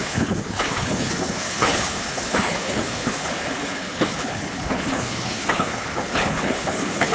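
Steam-hauled passenger train passing close by: a steady hiss of escaping steam over the rumble of the carriages, with a sharp clack about every second as the wheels run over the rail joints.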